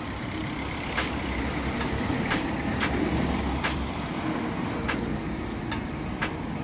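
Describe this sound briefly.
An engine running steadily with a low rumble.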